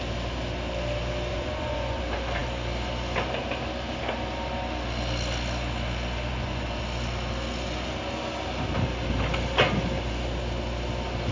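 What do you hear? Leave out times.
Komatsu PC200LC hydraulic excavator's diesel engine running steadily under load as it digs.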